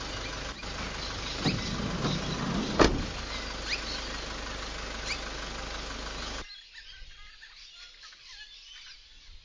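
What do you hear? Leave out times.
Van engine idling, heard from inside the cabin: a steady hum with a light click now and then and a couple of louder low bumps.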